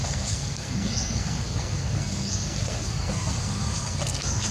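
Outdoor ambience: a steady low rumble with two or three short, high-pitched rising chirps and a few faint clicks near the end.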